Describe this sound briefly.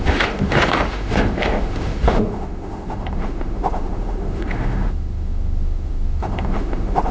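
Pen scratching across paper on a desk.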